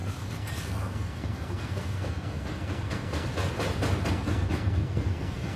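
CN double-stack intermodal freight cars passing close by: a steady low rumble with a run of wheel clacks, busiest about three to five seconds in.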